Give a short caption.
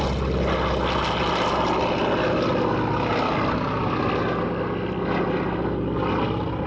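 Grumman Ag Cat crop duster with a Super 600 engine and geared three-bladed propeller running steadily as it sprays a field, its pitch bending slowly as it passes.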